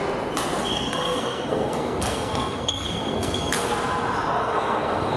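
Badminton rally: three sharp racket strikes on the shuttlecock, about a second and a half apart, with short squeaks of shoes on the court floor. Background chatter rings in a large, echoing hall.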